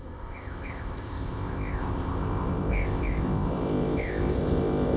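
City street traffic, fading in at the start and then steady, with an audible pedestrian crossing signal chirping short falling tweets, mostly in pairs, about once a second.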